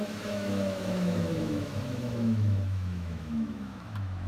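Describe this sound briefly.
2016 Dodge Charger SXT's 3.6-litre V6 running through a Flowmaster Super 44 muffler with the rear resonators deleted, idling steadily with a deep tone.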